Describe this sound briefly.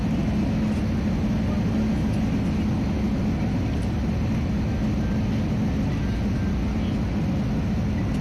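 Steady engine and airflow noise inside the cabin of an Airbus A320-family airliner descending on final approach, with a constant low hum.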